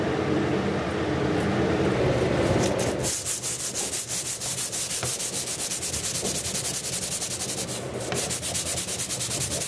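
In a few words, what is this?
knife sharpening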